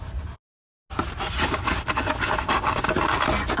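Cardboard of a small Priority Mail flat-rate box being handled and turned over in the hands: a run of scratchy rubbing, flap noises and light taps, starting about a second in after a moment of dead silence.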